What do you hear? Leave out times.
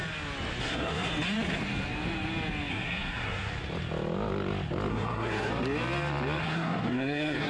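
Husqvarna TC 125's two-stroke single-cylinder engine heard from on the bike, revving hard and dropping off again and again as it is ridden through jumps and corners.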